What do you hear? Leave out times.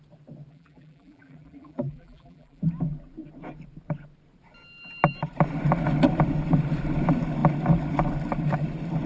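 Outrigger canoes paddled at race pace: rushing water and paddle splashes, with many short knocks and splashes running through a steady rush.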